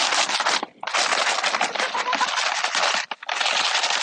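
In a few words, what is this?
bag of larvae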